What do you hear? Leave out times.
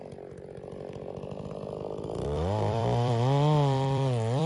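Stihl two-stroke chainsaw cutting through a large log. After two quick revs it drops to a quieter running sound.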